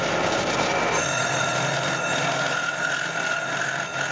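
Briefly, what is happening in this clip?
Drill press motor running steadily while a thin bit drills a centring hole in steel plate.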